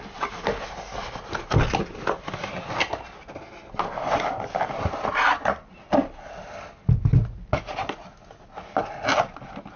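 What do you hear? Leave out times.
Unboxing handling sounds: packaging and paper rustling and crinkling, with frequent clicks and a few duller knocks as parts of a folding laptop stand are handled and set on a table.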